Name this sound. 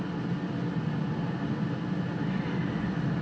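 wind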